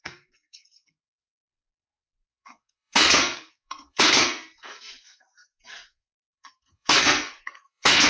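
Nails being driven into the wooden hive box: five loud, sharp bangs, in two pairs about a second apart and then a fifth, with lighter knocks of handling between them.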